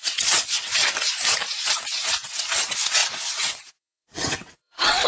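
Paper banknotes being counted by hand: a quick, irregular run of crisp flicks and rustles that stops about three and a half seconds in. Near the end a louder, pitched, voice-like sound starts.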